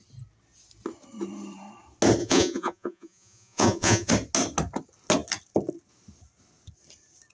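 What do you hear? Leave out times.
Screwdriver scraping and prying at a painted-over wall outlet's cover plate and mounting screws.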